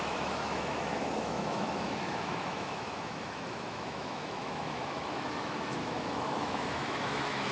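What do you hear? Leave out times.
Road traffic: motor vehicles passing.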